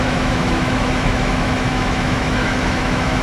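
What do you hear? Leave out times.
A steady machine hum holding one low tone, over a constant even background noise of an urban street.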